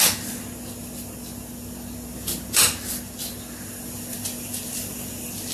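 Small kitchen knife slicing a red onion directly on a bare countertop: two sharp knocks of the blade hitting the counter, just after the start and about two and a half seconds in, with a few fainter ticks between. A steady low hum runs underneath.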